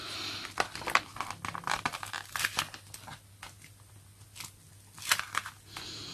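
Paper rustling and crinkling as a plastic ruler is rubbed and pressed along the folded edge of glued decoupage paper, with scattered small clicks and scrapes.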